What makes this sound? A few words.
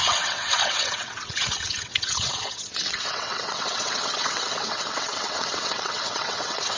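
running water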